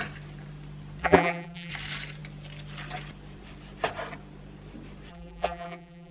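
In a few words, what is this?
knife chopping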